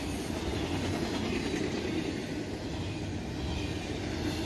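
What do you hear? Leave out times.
Double-stack intermodal freight train rolling past, its container cars making a steady noise of steel wheels on the rails.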